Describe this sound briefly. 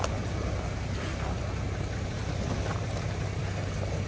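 Pickup truck engine running low and steady while the truck backs a boat trailer down a launch ramp into the water.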